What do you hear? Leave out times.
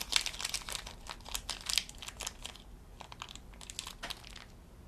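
A small hollow plastic toy capsule being twisted and pried open by hand, with a few sharp plastic clicks and stretches of crinkling plastic as the charm is taken out.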